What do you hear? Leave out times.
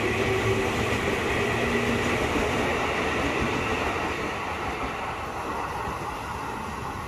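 Electric commuter train, a Tokyo Metro 6000-series EMU, accelerating along the platform.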